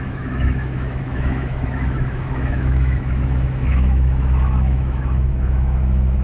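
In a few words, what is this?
engine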